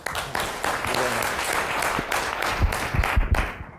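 Audience applauding, with individual claps standing out sharply; the applause thins and fades out shortly before the end, with a few low thumps about three seconds in.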